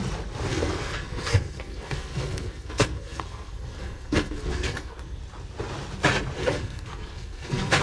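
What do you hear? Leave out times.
Irregular knocks, scrapes and rustling as garden soil is stirred and handled in a large woven plastic bulk bag.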